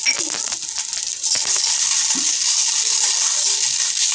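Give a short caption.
Stuffed potato-and-bathua paratha frying in oil on a hot tawa, with a steady sizzle.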